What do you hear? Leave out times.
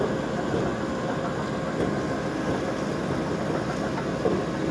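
ROPA Maus 4 sugar-beet cleaner-loader working: its engine and its pickup rollers and conveyors run steadily with a constant hum as it loads beets from the clamp.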